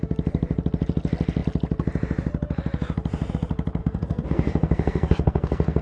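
Motorcycle engine idling with a steady, rapid beat, a little louder from about four and a half seconds in.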